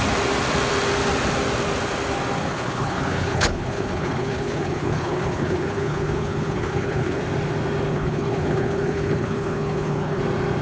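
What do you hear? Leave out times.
Cummins diesel engine of a 105 kW generator set running steadily at constant speed, a steady hum with no change in pitch.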